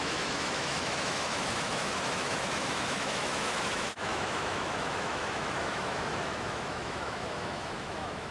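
Ocean surf breaking and washing in: a steady rushing wash of noise that cuts out for an instant about four seconds in.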